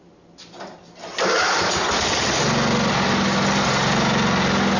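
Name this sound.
lawn mower engine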